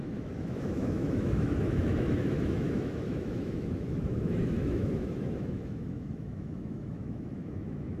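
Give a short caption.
Ocean surf.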